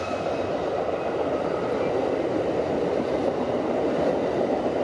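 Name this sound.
train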